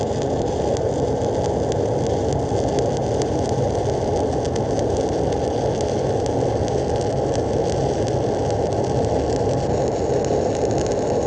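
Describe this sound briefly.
Stick (shielded metal arc) welding arc burning steadily as the cap pass is run, the electrode dragged along the toe of the previous bead.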